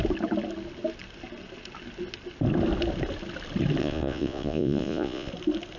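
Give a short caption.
Water sloshing and gurgling around an underwater camera, in irregular surges.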